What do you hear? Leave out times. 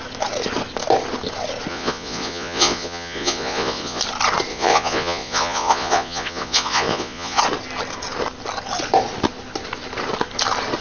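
Close-miked crunching and chewing of powdery blender-crushed ice, in irregular sharp crunches.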